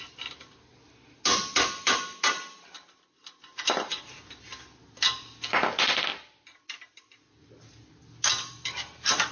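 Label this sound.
hand tools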